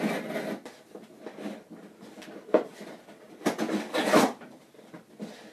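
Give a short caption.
Packing tape on a cardboard box being cut and scraped with a small knife.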